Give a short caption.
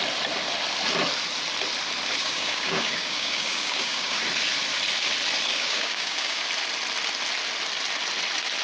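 Peameal bacon sizzling steadily in a hot frying pan.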